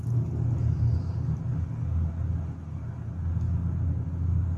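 A low, steady background rumble, with no clear clicks or rustles standing out above it.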